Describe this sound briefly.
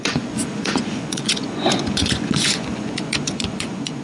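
Typing on a computer keyboard, with mouse clicks.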